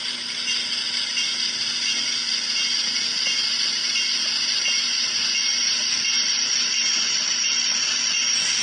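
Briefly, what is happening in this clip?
HO-scale model Alco diesel locomotive running with its diesel engine sound playing, along with the whir of its motor and gears and the clicking of its wheels on the track.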